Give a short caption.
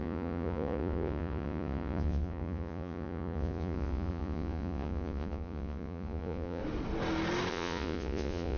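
Jaguar F-Type R's supercharged 5.0-litre V8 under way, heard from inside the cabin, its note climbing and dropping back as it accelerates and shifts through the gears.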